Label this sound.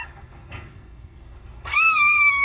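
cat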